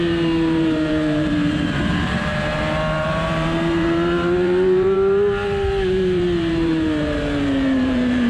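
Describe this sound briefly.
2007 Yamaha R6's inline-four engine at speed on track, with a steady rush of noise beneath.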